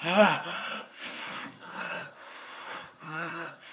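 A young man's wordless pained voice while eating very spicy crisps: a short wavering cry about half a second in, then a few low closed-mouth hums as he reacts to the chilli burn.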